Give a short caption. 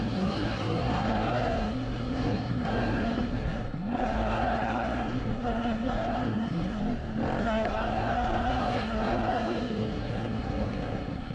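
Can-Am Renegade ATV engine racing under hard throttle, its pitch climbing and dropping over and over as it is revved out, backed off and shifted.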